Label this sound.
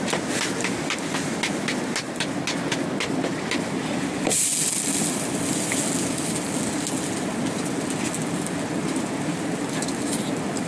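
knocking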